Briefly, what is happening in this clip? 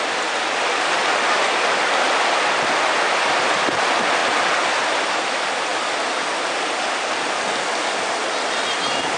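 A river in flood from typhoon rains: a steady rushing of fast, churning muddy water.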